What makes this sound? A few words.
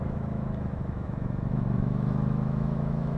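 motorcycle engine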